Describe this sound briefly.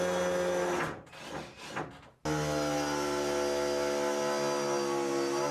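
Power drill driving wood screws into log walls: two long runs of steady motor whine with short trigger bursts between them.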